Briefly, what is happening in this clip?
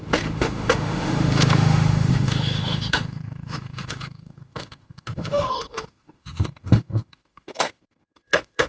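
Hand work on metal parts.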